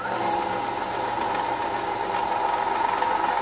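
Craftsman 14-inch band saw on a test run with its newly fitted variable-speed servo motor, belt on the larger pulley for the lower speed. The motor gives a steady whine over a lower hum from the spinning wheels and belt.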